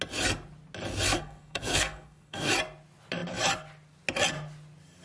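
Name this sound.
file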